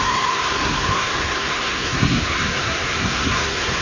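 Distant steam rack locomotive approaching over a steady outdoor hiss, its whistle holding one steady tone that fades out about a second in. Faint low rumbles follow.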